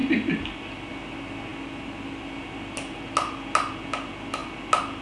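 A steady run of sharp clicks, about two and a half a second, starting about two and a half seconds in, over a low steady hum.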